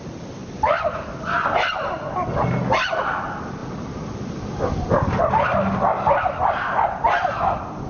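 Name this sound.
chimpanzee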